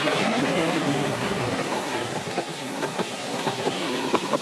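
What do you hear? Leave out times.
Rain with rolling thunder.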